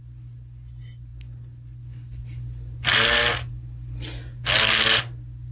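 Hadineeon automatic foaming soap dispenser's pump motor running twice in short bursts of about half a second, about two and a half seconds in and again near the end, pushing foam out of the nozzle into a hand.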